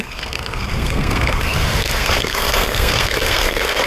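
Electric hand mixer running steadily, its beaters whisking muffin batter in a bowl, with a few faint clicks.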